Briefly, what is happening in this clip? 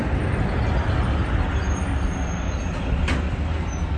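Outdoor ambience.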